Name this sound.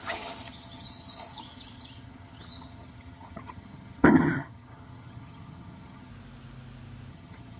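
ambience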